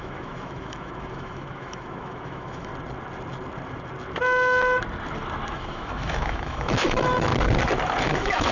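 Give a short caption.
Steady road and engine noise inside a moving car's cabin.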